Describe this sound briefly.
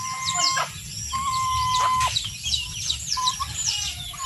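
Chickens clucking.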